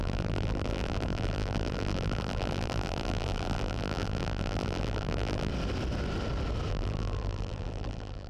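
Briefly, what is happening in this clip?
Heavy wind rumble and buffeting on an onboard camera's microphone during a fast descent on a mountain road. A faint whine runs underneath.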